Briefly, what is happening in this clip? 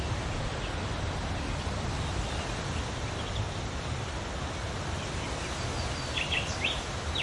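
Songbirds calling over a steady rustle of leaves in the wind.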